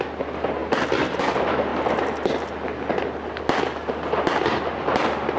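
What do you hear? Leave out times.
Fireworks display: a pyrotechnic waterfall of sparks and aerial shells going off together.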